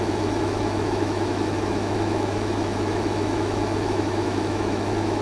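Steady room tone: a constant low electrical hum under an even hiss, with no distinct events.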